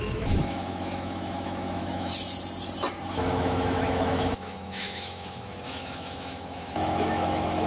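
Steady machine hum with several tones, changing abruptly three or four times, with two sharp metallic clicks, about half a second in and about two and a half seconds in, as engine parts are handled.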